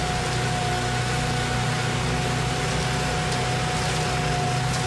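Engines of concrete paving equipment running steadily: a concrete mixer truck and a bridge deck finisher with its air-cooled Kohler gasoline engines, a constant drone with a steady high whine over it.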